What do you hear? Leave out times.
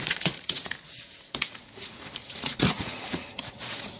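Cardboard shipping box being pulled open by hand: flaps scraping and packing material crinkling and rustling unevenly, with a few sharper knocks.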